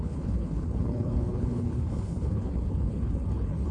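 Steady low rumble of a car driving on a paved road, heard from inside the cabin: tyre and engine noise.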